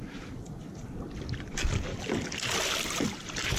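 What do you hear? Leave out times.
Water splashing against a plastic fishing kayak, with knocks and clatter on the hull as a hooked fish is hauled alongside by hand.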